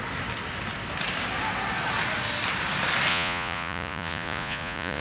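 Ice hockey rink ambience during play: continuous noise of play on the ice with background spectators' voices, one sharp clack about a second in and a swell of scraping hiss about three seconds in.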